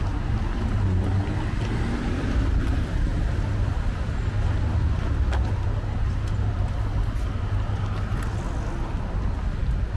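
Steady low outdoor rumble, with a faint click about five seconds in.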